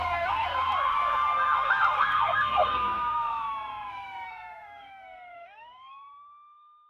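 Emergency-vehicle sirens: a fast yelp rising and falling about three times a second over slower wailing tones, with a low bass note fading out about two and a half seconds in. The sirens then slide down in pitch, one swoops back up about five and a half seconds in, and they fade away just before the end.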